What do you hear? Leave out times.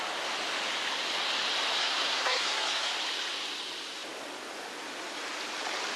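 Small waves breaking and washing up a sandy beach.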